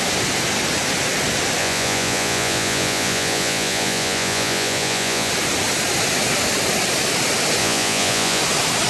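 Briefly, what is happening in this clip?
Steady rush of falling and flowing water from a waterfall of many thin cascades pouring over a mossy rock ledge into a shallow, rocky river.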